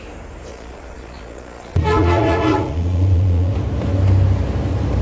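Diesel freight locomotive sounding a short horn blast of under a second, about two seconds in, then its engine running loud as the lead locomotives pass close by.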